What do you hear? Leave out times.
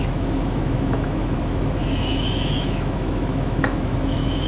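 Steel Japanese plane (kanna) blade held flat and rubbed on a wet sharpening stone to flatten its back (ura-oshi).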